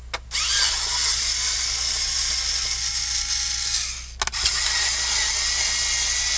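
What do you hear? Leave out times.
Electric screwdriver's small motor whirring as it backs out the laptop's bottom-cover screws, in several runs broken by short pauses, with its pitch shifting under changing load.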